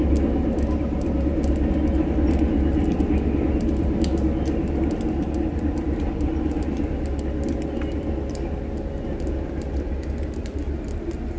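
Steady distant diesel engine hum with a few fixed tones, slowly fading, over scattered faint clicks and ticks.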